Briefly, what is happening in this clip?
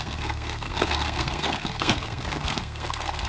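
Shiny black foil blind-bag pouch crinkling as hands work it open.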